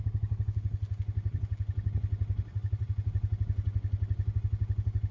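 A vehicle engine running steadily with a fast, regular low throb, dipping briefly about two and a half seconds in.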